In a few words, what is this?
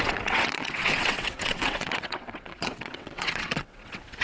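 food packet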